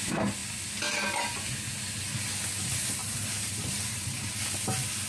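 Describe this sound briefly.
Papaya sizzling in hot oil in a nonstick wok as a spatula stirs it, with several sharp knocks against the pan.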